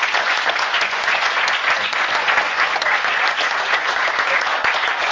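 Audience applauding: many hands clapping in a small room, a dense, steady patter of claps.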